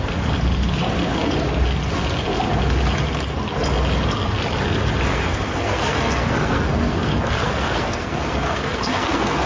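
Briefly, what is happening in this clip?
Water splashing and sloshing as people wade through a flooded tunnel, over a steady low rumble.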